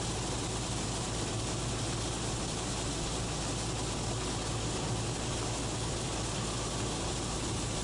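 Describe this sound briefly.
Case IH 2166 combine harvester running steadily while harvesting corn, with its unloading auger emptying shelled corn into a trailer. Its diesel engine and threshing machinery make a constant drone with a hiss over it.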